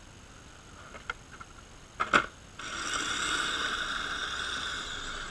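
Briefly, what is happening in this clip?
Electric RC drift car (HPI Sprint 2 Drift) driving: a high motor and gear whine that swells and fades several times as the car accelerates and slides around.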